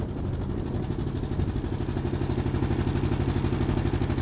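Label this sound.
boat engine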